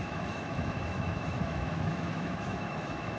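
Steady background noise, a low even hum with a faint steady high whine running through it.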